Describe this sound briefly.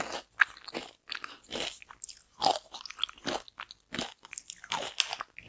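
Close-miked chewing of crunchy snacks, with many sharp, irregular crunches.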